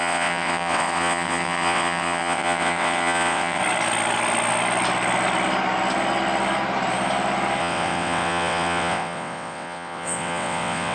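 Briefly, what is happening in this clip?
Kubota tractor diesel engine running steadily under load, pulling a disc harrow through wet mud.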